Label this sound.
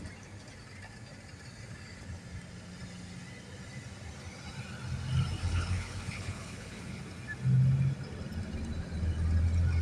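vehicle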